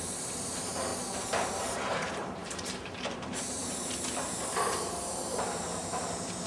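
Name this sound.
spray can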